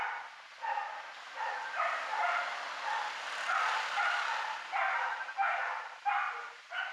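An animal calling repeatedly in a steady series of short calls, about two a second.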